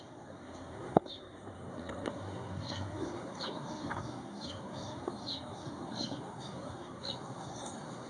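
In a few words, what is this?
bird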